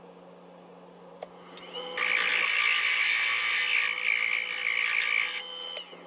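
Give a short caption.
A wood lathe runs with a steady motor hum.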